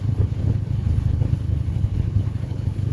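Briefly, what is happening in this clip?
Motorcycle riding at a steady cruise, heard from the saddle as a continuous low, uneven rumble of engine and road.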